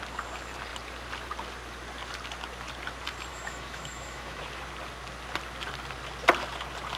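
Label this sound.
water lapping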